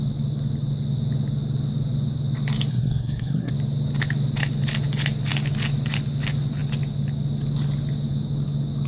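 Small Phillips screwdriver turning screws into a plastic butane torch lighter's body: a run of small clicks and creaks, thickest about four to six seconds in, over a steady low hum.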